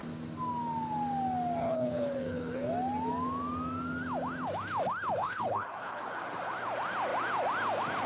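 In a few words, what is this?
siren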